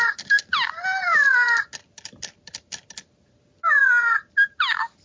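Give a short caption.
Original 2016 WowWee Fingerlings baby monkey toys chattering through their small speakers as their heads are petted: a run of squeaky, falling coos and chirps with short pauses and light clicks between them. This is the toy's 'show you love' reaction to head petting.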